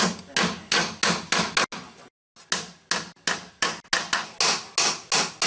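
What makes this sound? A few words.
knocking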